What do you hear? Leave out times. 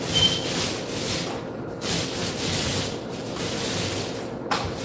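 Mini paint roller rolling wet screen paint onto a wall in back-and-forth strokes, a continuous rough rasping with a few brief breaks.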